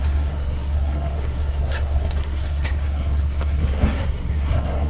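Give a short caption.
Light taps and clinks as a replacement car door glass is handled and slotted into the door frame, scattered irregularly over a steady low rumble.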